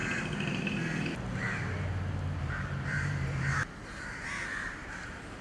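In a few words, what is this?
bird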